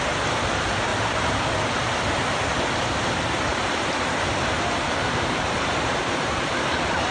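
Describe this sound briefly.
Steady rush of churning white water pouring over and below a low river dam.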